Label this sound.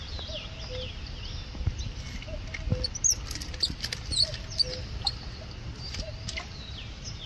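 ambience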